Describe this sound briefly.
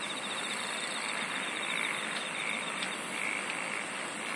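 Chorus of singing insects.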